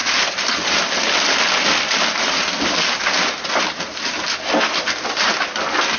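Thin black plastic bag rustling and crinkling in irregular handfuls as it is worked off a large boombox by hand.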